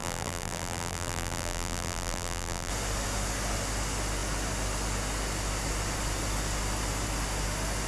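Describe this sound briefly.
Steam locomotive standing at the platform with steam hissing steadily and a low hum beneath.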